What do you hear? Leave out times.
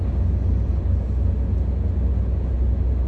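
Steady low road and engine rumble heard inside a car cruising at motorway speed.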